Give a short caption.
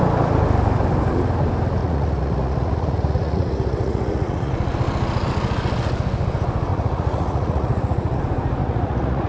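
Kymco Downtown 350i scooter's single-cylinder engine running under way.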